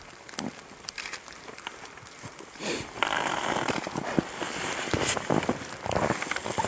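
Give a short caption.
Irregular rustling and crackling of nylon shell jackets and gloves as people shift close around the microphone.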